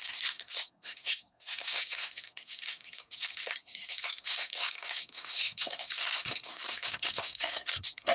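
Clear plastic packaging bag crinkling and crackling in the hands as a metal photo-card tin is unwrapped from it, in irregular bursts with brief pauses.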